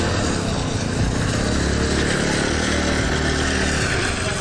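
TVS Ntorq scooter's engine running under throttle as it climbs a slushy, icy snow-covered slope, growing louder from about halfway through.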